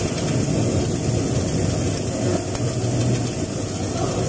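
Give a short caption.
Electric arc welding on an overhead butt joint in steel plate: the arc runs as a steady hiss.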